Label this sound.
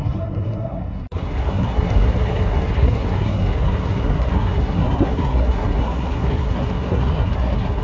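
semi truck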